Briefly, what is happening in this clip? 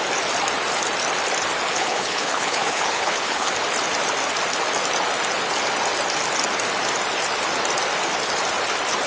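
Shallow water of a small stream running and splashing over rocks below a waterfall: a steady, even rush of water.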